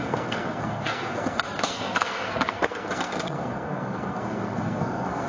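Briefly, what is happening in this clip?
Skateboard wheels rolling over rough concrete with scattered clicks and knocks.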